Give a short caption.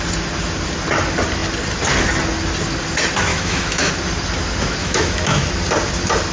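Irregular metal knocks and clanks, some ringing briefly, from bicycle parts being struck and handled in factory work, over a steady machinery hum.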